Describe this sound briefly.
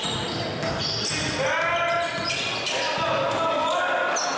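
Game sounds in a gymnasium: a basketball bouncing on the hardwood floor, short high-pitched sneaker squeaks, and indistinct shouts from players and crowd carrying through the hall.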